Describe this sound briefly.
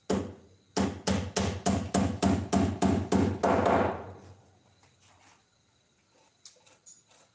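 Hammer striking wood: a few separate knocks.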